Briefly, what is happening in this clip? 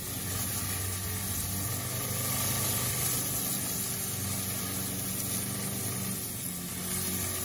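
Hydraulic excavator mulcher shredding grass and reeds, driven by a 14-tonne wheeled excavator's diesel engine.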